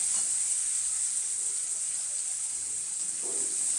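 Chopped onion, garlic and curry leaves sizzling in hot oil in a steel kadhai as they are sautéed and stirred with a plastic spoon: a steady high hiss.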